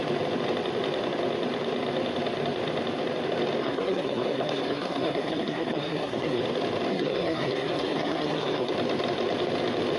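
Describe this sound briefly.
Water coming to the boil in a stainless steel pot of eggs: a steady bubbling and rattling as the eggs jostle against the pot, growing slowly louder toward a rolling boil.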